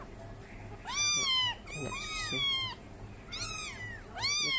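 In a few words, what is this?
kitten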